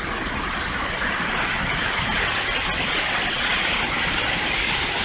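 Waterfall water rushing and churning through channels between boulders: a loud, steady rush with a deep rumble underneath.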